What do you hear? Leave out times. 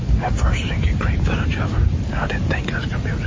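A man whispering in short hushed phrases, with a low rumble underneath.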